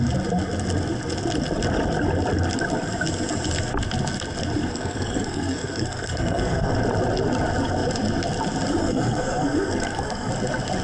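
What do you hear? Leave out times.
Underwater sound of a coral reef dive heard through a camera housing: a continuous crackle of fine clicks, with swells of low bubbling rumble from a scuba diver's exhaust bubbles.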